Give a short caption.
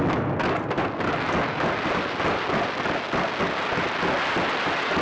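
Aerial fireworks display.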